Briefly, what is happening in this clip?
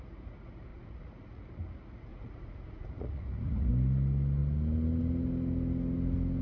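Car engine heard from inside the cabin, idling low while stopped.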